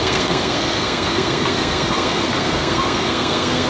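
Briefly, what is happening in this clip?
Machine-shop floor ambience.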